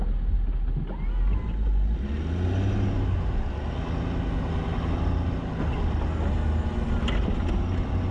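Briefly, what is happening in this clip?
Plow truck's engine running steadily, its pitch rising and falling several times with the throttle.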